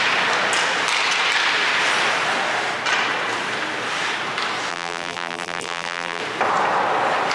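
Ice hockey play: skate blades scraping and carving across the ice, broken by a few sharp clacks.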